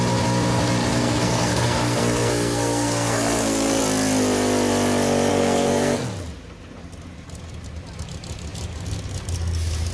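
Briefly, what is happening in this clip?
1985 Chevrolet pickup's engine working at full throttle under load while pulling a weight-transfer sled.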